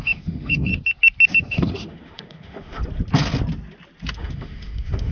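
Fishing reel ticking rapidly, about eight high clicks in a second and a half, as the jig is let back down. Then wind and water noise around the boat, with a short hiss about three seconds in.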